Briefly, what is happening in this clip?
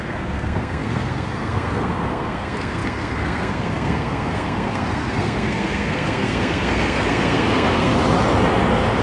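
Jet engine roar of a Boeing 777-300ER's GE90 engines on approach, a steady rumble that slowly swells louder, mixed with road traffic.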